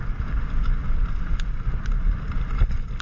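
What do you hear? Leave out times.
Wind buffeting the microphone of a camera on a mountain bike descending a dirt and gravel trail, a loud steady rumble. Sharp clicks and knocks come through it many times as the bike rattles over stones and bumps.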